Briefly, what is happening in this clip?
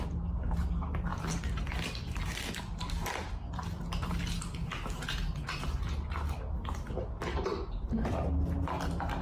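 A dog chewing small dried fish: a quick, irregular run of crisp crunches and bites, with short pauses.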